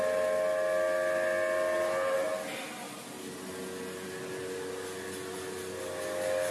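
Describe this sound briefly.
Compressed-air blow gun blasting chips off a workpiece in a milling-machine vise: a loud hissing blast with a whistling note.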